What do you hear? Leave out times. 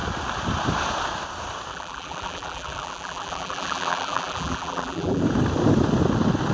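Wind rushing over the microphone and skis sliding on groomed snow during a downhill run, a steady noise that swells and fades several times.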